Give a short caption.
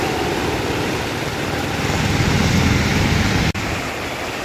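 Road traffic on a rain-wet road, with a steady hiss of tyres on the wet surface.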